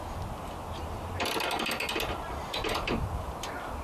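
Ratchet wrench clicking as it tightens the ladder's carriage bolts: a quick run of rapid clicks about one and a half seconds in, then a few shorter ones about a second later.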